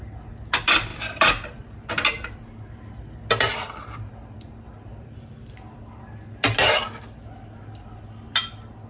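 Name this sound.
ladle and pan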